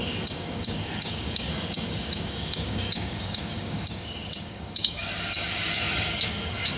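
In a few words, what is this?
chirping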